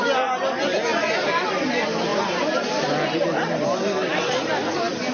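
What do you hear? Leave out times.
Many people talking at once: a steady babble of crowd chatter with no single voice standing out.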